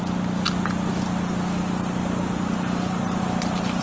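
Steady low electric hum of a small motor running on the boat, with a few faint clicks.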